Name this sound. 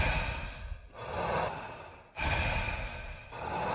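breathing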